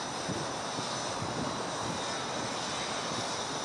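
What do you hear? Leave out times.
Steady distant engine rumble.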